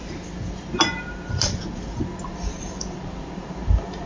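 Two light clicks of a plastic ladle against a ceramic bowl, about half a second apart and a second or so in, then a faint knock near the end; otherwise near silence.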